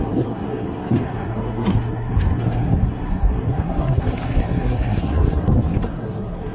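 Wind on the microphone and water lapping against a bass boat's hull, over a faint steady hum. A few light clicks and knocks come from handling a baitcasting reel and lure, the strongest about a second in.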